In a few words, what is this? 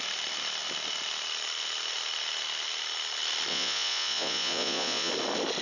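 power tool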